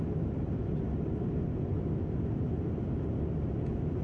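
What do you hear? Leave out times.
Steady low rumble of engine and airflow noise inside the cabin of a Boeing 787-9 airliner, with no marked change in level.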